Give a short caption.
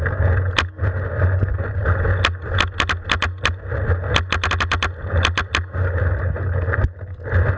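Paintball marker firing: a single shot.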